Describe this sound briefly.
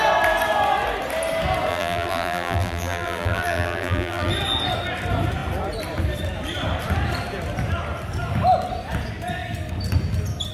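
Basketball bouncing on a hardwood gym floor in repeated thuds, amid the steady chatter of players and spectators in a large hall.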